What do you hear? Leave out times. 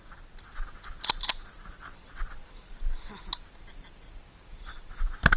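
Handling noise on a small action camera's built-in microphone.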